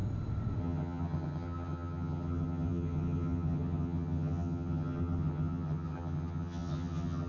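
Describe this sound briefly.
Hayabusa shinkansen running, heard from inside the passenger cabin: a steady low rumble of the train in motion with a faint whine that slowly falls in pitch.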